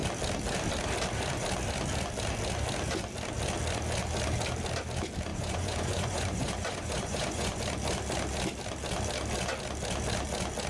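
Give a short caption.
McCormick-Deering Model M 1 1/2 HP single-cylinder hit-and-miss stationary engine running and ticking away.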